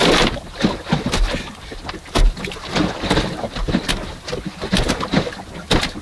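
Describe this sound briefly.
Irregular knocks and splashes of water around a small boat.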